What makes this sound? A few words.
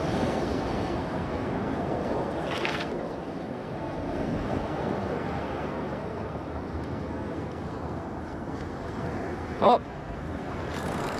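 ocean waves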